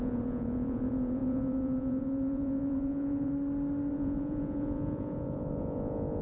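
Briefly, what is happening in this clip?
Car engine accelerating hard over road noise.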